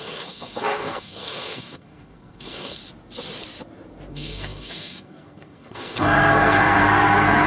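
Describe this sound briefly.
Airbrush spraying weathering paint in several short hissing passes.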